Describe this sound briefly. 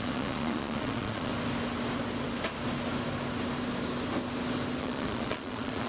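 A WWII-era Marine LVT amphibious tractor's engine running steadily under way, a loud constant drone.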